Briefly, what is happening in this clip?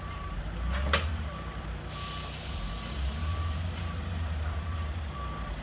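Wheel loader's diesel engine running and revving in repeated surges as it lifts and carries a wrecked car.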